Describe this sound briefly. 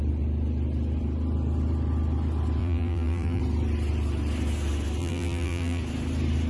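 A vehicle engine running steadily with a low hum.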